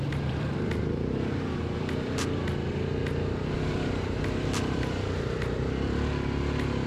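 ATV engine running at a steady, moderate throttle, heard from on board as the quad drives along a muddy dirt track. Its pitch wavers slightly, with scattered sharp clicks over the engine.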